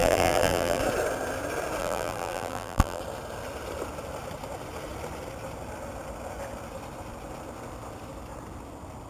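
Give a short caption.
Razor electric scooter running over a dirt track.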